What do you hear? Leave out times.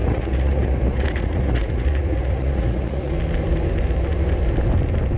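Wind buffeting the microphone of a handlebar-mounted camera on a road bike moving at speed: a loud, steady low rumble.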